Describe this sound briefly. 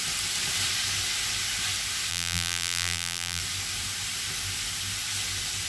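Cauliflower rice with beef and chorizo sizzling in a hot frying pan as it is stirred and turned with a silicone spatula; the sizzle slowly dies down.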